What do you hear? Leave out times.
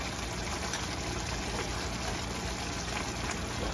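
Sauce simmering in a pan: a steady, quiet bubbling hiss, with a few faint light ticks.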